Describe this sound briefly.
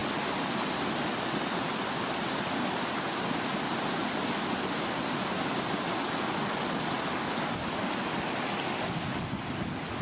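Wind blowing across the microphone.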